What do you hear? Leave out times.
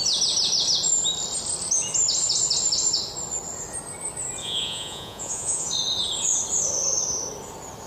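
Birds chirping and trilling outdoors, with insects, over a faint steady background.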